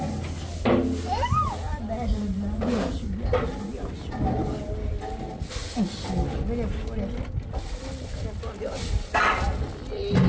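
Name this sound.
speech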